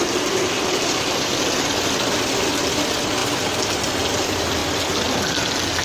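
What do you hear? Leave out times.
Steady rain falling on foliage, puddles and wet ground, mixed with the rush of muddy rainwater running along a drainage channel.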